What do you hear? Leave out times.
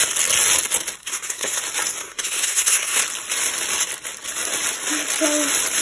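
Tissue paper crinkling and rustling as a wrapped parcel is unwrapped by hand.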